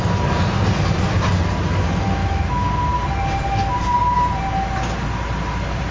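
Ambulance siren sounding a two-tone hi-lo call, high and low notes alternating about every half second, growing louder toward the middle and fading near the end. Under it runs the steady low rumble of the tram's motors and wheels on the rails, heard from inside the tram.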